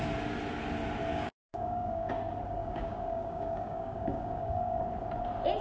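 A steady, high, even hum, cut by a brief silent gap about a second in, with a couple of faint clicks as the plastic front cover of a touchless soap dispenser is opened.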